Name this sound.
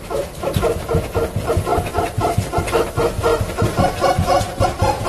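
footsteps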